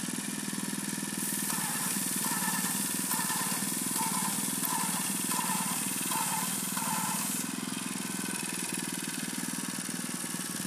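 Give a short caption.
Small gasoline engine of a walk-behind airless line-striping machine running steadily.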